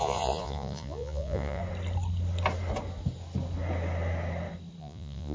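A person's breathing, a noisy in-and-out breath roughly every two seconds, with one short rising vocal sound about a second in, over a steady low hum.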